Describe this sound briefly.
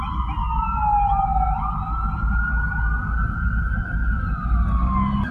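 Emergency vehicle siren wailing.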